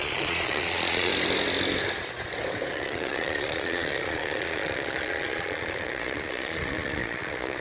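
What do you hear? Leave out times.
Car travelling along a road at night: steady engine and tyre noise.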